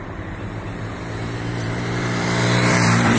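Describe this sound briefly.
Road traffic going by.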